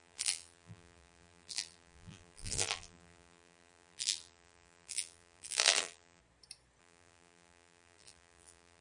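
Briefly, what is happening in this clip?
About a dozen sharp, irregularly spaced clicks and light taps of small hard resin miniature parts and tools being handled during kit assembly.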